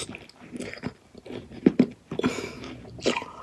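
Close-up chewing of a mouthful of SweeTarts candies: wet mouth noises with a few sharper crunches around the middle.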